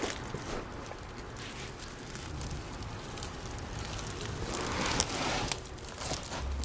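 Rustling and crinkling of a plastic glove and blankets as a gloved hand handles the cat in its bedding, with scattered small clicks and a louder burst of rustling about five seconds in.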